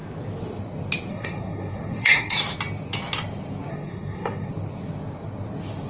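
A metal spoon clinking and tapping against glass dessert cups and a pan as thick custard is scooped and spread. There are a few light taps, with two sharper clinks close together a little past two seconds in.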